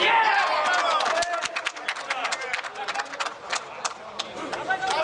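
Footballers shouting during an indoor match, followed by a run of short, sharp knocks and thuds from the ball and play on the pitch.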